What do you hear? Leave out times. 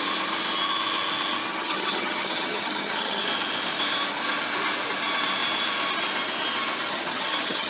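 Band saw running and cutting a curve through a sheet of plywood, a continuous cutting noise over the steady hum of the saw's motor.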